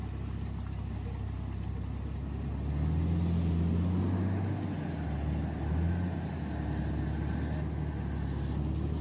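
Toyota Land Cruiser engines revving under load while a mud-stuck Land Cruiser 80 is pulled out on a tow strap by a Land Cruiser 100. The revs climb about two and a half seconds in, dip, rise briefly again a couple of seconds later, then settle to a steady run.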